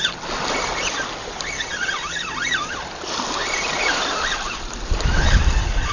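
Small waves washing on a pebble shore, with wind on the microphone. From about five seconds in, gusts buffet the microphone with a loud low rumble.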